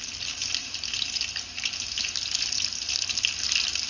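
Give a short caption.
Battered tsuwabuki (giant leopard plant) shoots deep-frying in a pot of hot oil.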